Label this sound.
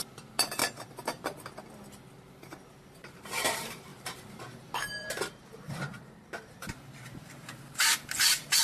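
drill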